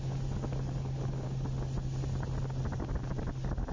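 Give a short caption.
Boat motor running steadily as the boat travels along the bayou.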